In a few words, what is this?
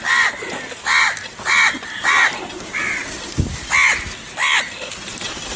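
crow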